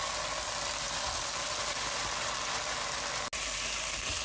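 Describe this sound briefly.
Bacon strips sizzling in a frying pan, a steady crackling hiss.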